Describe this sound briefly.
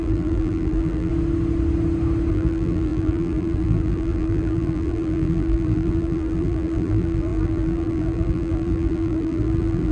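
Cabin noise of a Boeing 777-200 taxiing on its engines at idle: a steady low rumble with one loud, unchanging hum.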